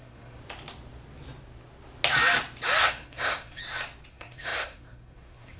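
Milwaukee cordless drill/driver run in five short bursts, driving a threaded screw-in anchor into drywall. The bursts begin about two seconds in, the first rising in pitch as the motor spins up.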